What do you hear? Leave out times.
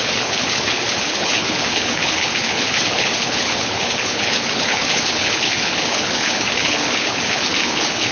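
Heavy rain pouring down steadily.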